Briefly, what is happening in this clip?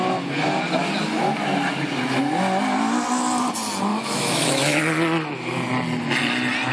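Small rally hatchback's engine revving hard and dropping back over and over as it is driven through tight turns, with stretches of tyre squeal.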